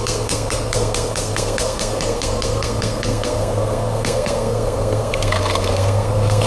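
A rapid, even series of sharp clicks, about five a second, for nearly four seconds, then a few scattered clicks and rustling in dry leaf litter as someone moves about.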